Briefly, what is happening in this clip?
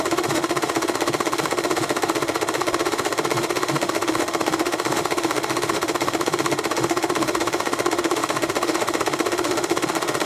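Electric sewing machine running steadily, stitching through coiled fabric-wrapped rope.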